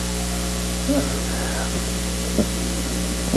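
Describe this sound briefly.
Steady electrical mains hum from the sound system, with a couple of faint taps.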